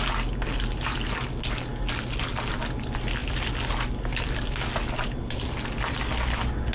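Chopsticks stirring and lifting jjajangmyeon noodles coated in black bean sauce in a bowl: a wet, sticky squelching, with a few light clicks.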